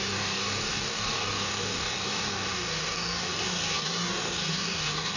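Light super stock pulling tractor (an Allis-Chalmers) under full power down the track, its engine running hard with a high steady whistle over it. The engine pitch sags a little about two and a half seconds in as it lugs against the sled, then drops off at the very end.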